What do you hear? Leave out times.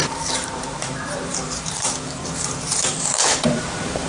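Paper tear-strip seal being peeled and torn off an iPhone 15 retail box: paper and cardboard rustling and tearing, with several sharp clicks and snaps.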